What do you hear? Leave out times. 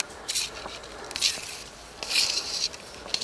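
Close rustling and scraping from hands handling a fishing line and float rig near the microphone, in short irregular bursts.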